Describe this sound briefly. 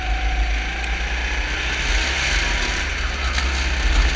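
250 cc four-stroke kart engine heard on board at racing speed, its note rising and falling as the driver gets on and off the throttle through the corners, over a steady low rumble.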